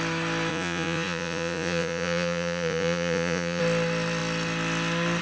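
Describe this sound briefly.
Echo Kioritz 26cc two-stroke brush cutter engine held at high revs with a steady note.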